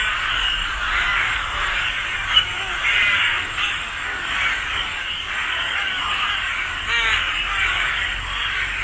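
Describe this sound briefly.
Rook colony: many rooks cawing over one another in a dense, continuous chorus.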